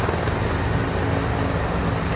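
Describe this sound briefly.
Helicopter drone, steady and continuous with a pulsing low rotor chop, easing off a little over time.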